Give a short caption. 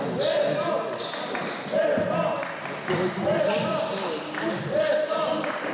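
Basketball game sounds echoing in a large gym: a ball bouncing, shoes on the court and players' voices calling out.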